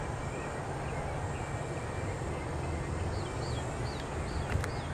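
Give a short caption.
Open-air field ambience: a steady low rumble.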